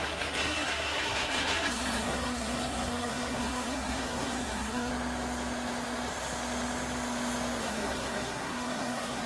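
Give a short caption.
Diesel engine of a large articulated four-wheel-drive farm tractor running just after a cold-morning start.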